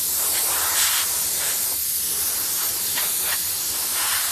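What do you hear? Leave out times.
Gravity-feed compressed-air spray gun hissing steadily as it sprays a finish onto wood, with a few faint clicks; the hiss slowly grows quieter.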